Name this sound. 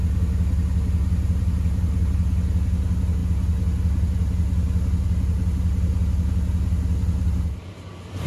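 car engine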